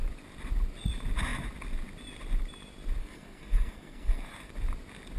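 Footsteps of someone walking at a steady pace on a woodland dirt path, heard as regular low thuds about two a second, each step jolting the camera.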